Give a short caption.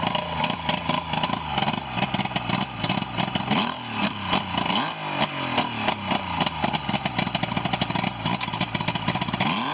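2001 Mercury 90 HP carbureted two-stroke outboard running on a garden-hose water supply during a test run after a carburetor rebuild, revved up and back down several times.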